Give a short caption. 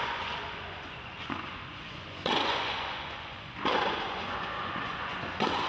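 Tennis balls struck hard with rackets in a practice drill.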